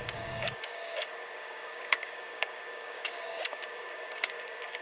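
Clecos being worked in the drilled holes of an aluminium spar with cleco pliers: short squeaky clicks in small groups of two or three, about half a second apart.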